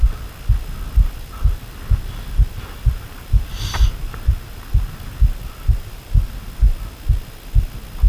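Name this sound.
mic buffeting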